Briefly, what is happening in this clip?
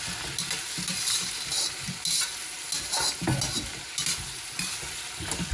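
Diced onion and bell peppers sizzling in a hot oiled metal wok.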